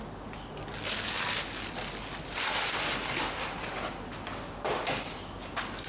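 Scraping and rustling handling noise as the plastic air-filter housing lid is pressed shut by gloved hands, in two spells, followed by a few sharp clicks near the end.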